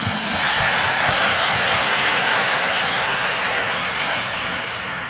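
A congregation's round of applause: steady clapping that tapers off shortly before the end.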